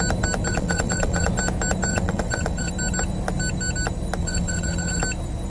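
OTC Genesys EVO scan tool beeping with each keypress while scrolling its data list: short, clicky beeps about four a second with brief pauses, over the steady low hum of the car's engine idling.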